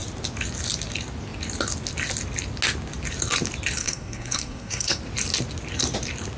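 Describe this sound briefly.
A cat chewing and gnawing a raw goose neck: quiet, irregular wet crunches and clicks of teeth on meat and bone.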